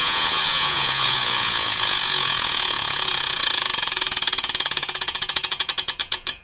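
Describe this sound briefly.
Bicycle freewheel ratchet ticking as a wheel spins freely and runs down.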